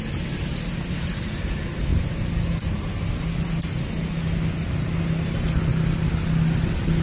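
A steady low rumble with a droning hum, like a motor or engine running, slightly louder in the second half, with a few faint sharp ticks.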